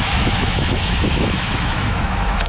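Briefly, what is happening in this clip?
Steady wind buffeting on a road bike's action-camera microphone at about 30 km/h, with a deep rumble from the road.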